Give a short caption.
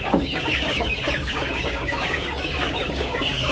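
A flock of two-month-old chickens peeping and clucking continuously, many birds at once, with a louder single call now and then.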